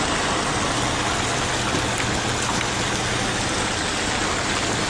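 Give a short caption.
Small ornamental fountain, its jets splashing steadily into a shallow basin, over a low steady hum.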